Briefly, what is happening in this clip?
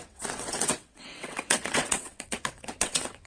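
Small plastic makeup items (compacts, palettes, a foundation bottle) clicking and knocking against each other and the sides of a clear plastic storage box as they are set in and shuffled about. The clicks come in a quick, irregular run.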